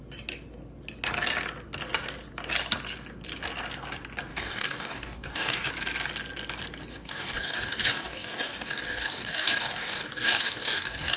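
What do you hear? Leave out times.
A long metal spoon stirring iced coffee in a tall glass: ice cubes and spoon clink and rattle against the glass, which rings faintly.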